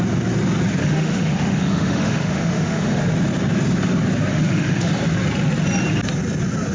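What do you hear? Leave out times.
Congested street traffic: a steady low drone of idling and slow-moving motorcycle and auto-rickshaw engines.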